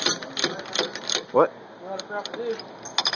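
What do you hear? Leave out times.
Ratchet wrench clicking in short irregular runs as a socket turns the nut off the bottom of a ball joint stud, with light metallic clinks.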